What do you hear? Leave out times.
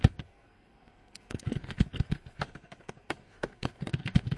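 Keystrokes on a computer keyboard, typed in quick runs of sharp clicks.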